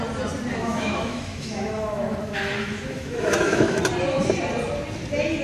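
Indistinct chatter of other people talking in a large hall, with a short rustle about two and a half seconds in and a couple of light clicks a little later.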